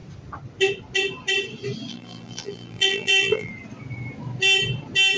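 A vehicle horn honking in short beeps, in three quick bursts of two to four toots each.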